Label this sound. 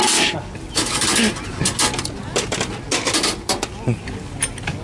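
voices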